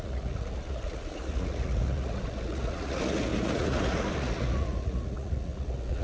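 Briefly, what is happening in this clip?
Sea waves washing in with wind buffeting the microphone.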